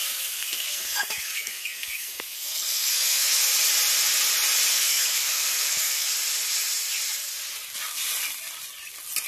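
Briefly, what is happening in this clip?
Pumpkin pieces frying in oil in a kadai, sizzling, with a metal spatula scraping as they are stirred.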